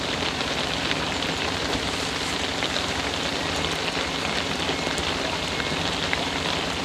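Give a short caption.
Steady rain falling on the road and roadside vegetation, an even hiss that does not let up.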